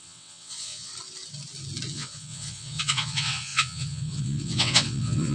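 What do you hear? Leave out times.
Light sizzling from a hot pan of chicken tikka pieces. Metal tongs click sharply against the pan and foil a few times as a lit charcoal is set in a foil cup.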